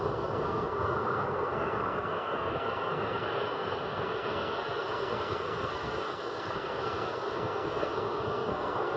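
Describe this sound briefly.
Rough sea surf breaking on a sandy beach: a loud, steady rush of waves and foam.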